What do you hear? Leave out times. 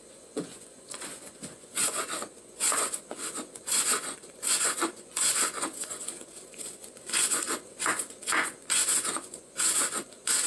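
Kitchen knife cutting shallots on a wooden cutting board.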